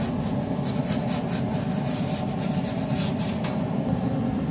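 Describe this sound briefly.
Metal pizza peel scraping against a pizza stone in a run of short strokes as a flatbread is worked off the peel onto the stone. A steady fan whir runs underneath.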